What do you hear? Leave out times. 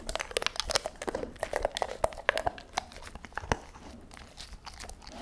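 Labrador retriever chewing raw duck close to the microphone: a dense, irregular run of wet crunches and clicks as it bites and works the meat in its jaws.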